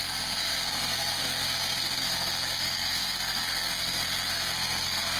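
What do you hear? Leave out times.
Kubota compact tractor's diesel engine running steadily at idle.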